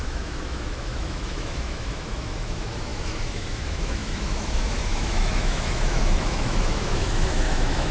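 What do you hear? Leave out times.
Steady roar of the Düden River's water rushing over the Upper Düden waterfall.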